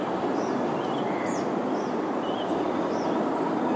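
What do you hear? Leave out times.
Outdoor ambience of many small bird calls and chirps scattered throughout, over a steady background hiss, with a steady high-pitched whine running underneath.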